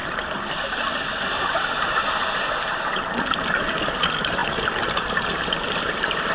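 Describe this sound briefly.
Scuba divers' regulator breathing heard underwater: a steady muffled wash of bubbling.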